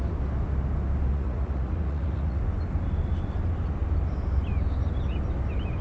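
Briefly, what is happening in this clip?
Steady low rumble of wind buffeting the microphone.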